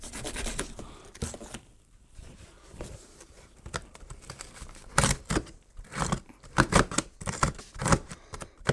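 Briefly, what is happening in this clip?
A large cardboard shipping box being opened: tape slit and torn and the flaps pulled open, with irregular sharp knocks and scrapes of cardboard between stretches of rustling.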